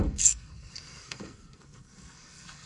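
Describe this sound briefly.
Quarter-inch ratchet clicking in three bursts of rapid ticks as a fuel line fitting is tightened.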